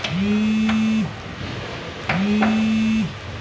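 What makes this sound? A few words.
tone and clicks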